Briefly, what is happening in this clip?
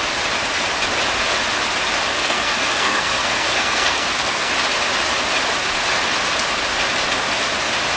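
Steady, dense rain falling on a corrugated tin roof, with runoff streaming off the roof edge.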